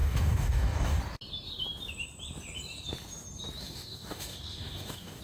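A low rumble that cuts off abruptly about a second in. Small birds then chirp and twitter for a couple of seconds over faint footsteps.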